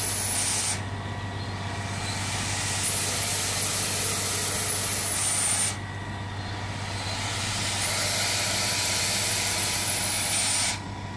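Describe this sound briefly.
Crawler-mounted blasthole drill rig's diesel engine running steadily while the rig moves on its tracks.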